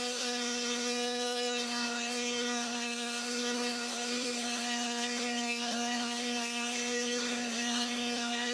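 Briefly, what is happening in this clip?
Pulsed MIG welding arc on aluminum from an HTP ProPulse 200, giving a steady pitched buzz.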